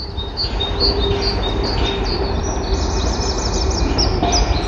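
Small songbird singing: short high chirps repeated about twice a second, breaking into a quick trill about three seconds in, over a steady low rumble.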